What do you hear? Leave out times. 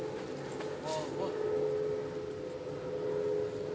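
A steady machine-like hum that slowly sinks in pitch, with faint scattered clicks and taps.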